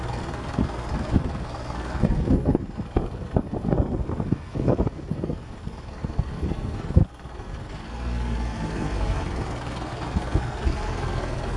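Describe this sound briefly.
Mitsubishi Fuso Canter dump truck's diesel engine running steadily while the raised tipper body is lowered.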